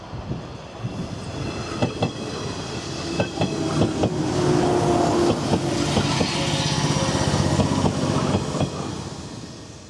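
A 115-series electric multiple unit running on the line, its wheels clacking over rail joints with a steady motor hum. The hum swells about halfway through, then fades and cuts off suddenly near the end.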